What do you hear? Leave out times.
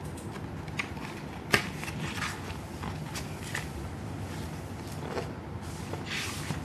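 Paperback manga volume being handled and its paper pages turned: soft rustles and small clicks.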